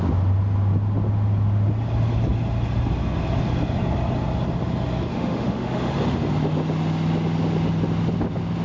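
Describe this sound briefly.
Chevrolet ZZ4 350 small-block V8 crate engine in a 1975 Corvette, heard from the cabin while driving: a steady engine drone with wind and road noise.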